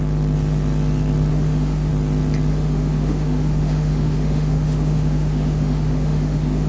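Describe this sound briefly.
Steady, even machine hum of a running motor such as a fan, holding the same several pitches throughout, with a few faint soft clicks of chewing soft cake.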